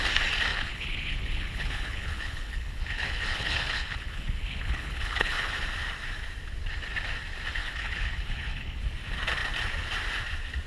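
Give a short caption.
Skis or a snowboard sliding down a groomed piste.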